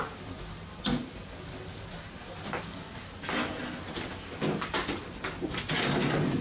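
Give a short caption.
Clattering and knocking of sheet metal as parts are handled inside a top-loading washing machine's iron cabinet.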